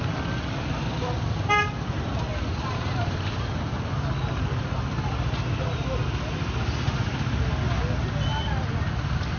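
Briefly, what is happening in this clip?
Busy street: people talking over the steady rumble of motorcycles and other traffic.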